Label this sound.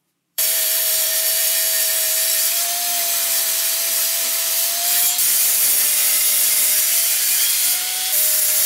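table saw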